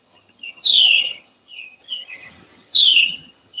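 A songbird calling: two short, clear notes, each falling in pitch, about two seconds apart, with a few fainter chirps between them.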